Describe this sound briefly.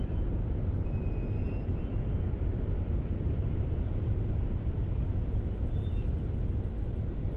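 Alstom Coradia iLint hydrogen fuel-cell train rolling slowly along the track, a steady low rumble.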